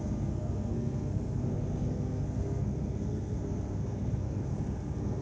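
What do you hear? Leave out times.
Z 2N (Z 20500-series) electric multiple unit running, its traction equipment humming in tones that climb in steps as the train gathers speed, over a steady rumble.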